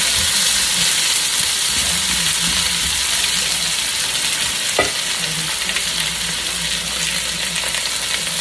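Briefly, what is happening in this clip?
Sliced vegetables (onion, bell pepper, carrots and snow peas) sizzling as they sauté in a hot wok and are stirred with a spatula: a steady frying hiss with a few light taps.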